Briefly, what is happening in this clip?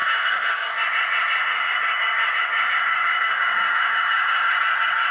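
Sound-fitted model Class 66 diesel locomotive playing its diesel engine sound through a small on-board speaker, running steadily.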